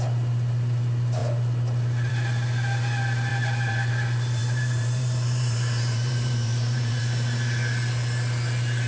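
Bandsaw running and cutting through a block of wood: a steady low motor hum, with the blade's cutting noise setting in about one and a half seconds in and continuing.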